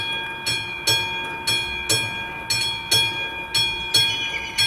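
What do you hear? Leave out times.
Classic electromechanical bell of an AŽD 71 level-crossing signal. It starts abruptly and rings with rapid, even strokes, warning that a train is approaching.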